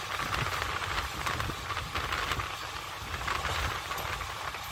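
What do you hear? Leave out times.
Moving passenger train heard through an open window: the steady rumble and clatter of its wheels on the track, with rattles and rushing air.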